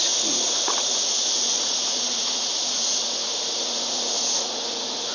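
Steady high-pitched insect chorus outdoors, swelling louder and dropping back a few times. A couple of light clicks come near the start.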